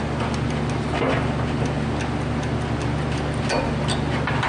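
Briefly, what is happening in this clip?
Light metallic clicks and a few knocks as worn disc brake pads are worked free of the caliper bracket by hand, over a steady low hum.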